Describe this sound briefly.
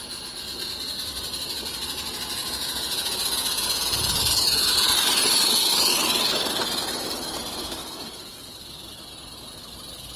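Accucraft Baldrick model locomotive and its coaches running on garden-railway track, with a steady high motor whine and the rattle of wheels on rail.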